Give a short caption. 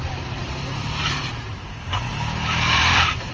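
Toyota Tacoma pickup's engine pulling as the truck climbs a steel flex ramp.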